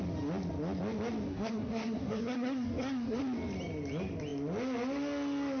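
Stunt motorcycle's engine revved in quick repeated throttle blips, rising and falling a little over twice a second. It is then held high for about a second and drops back to idle near the end.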